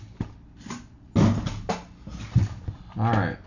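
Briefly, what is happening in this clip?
Shrink-wrapped cardboard hobby boxes of trading cards being worked out of a tight cardboard shipping case and set down, with cardboard scraping and rubbing and scattered knocks as the boxes bump together.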